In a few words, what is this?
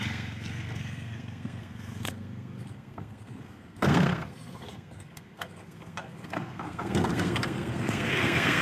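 truck engine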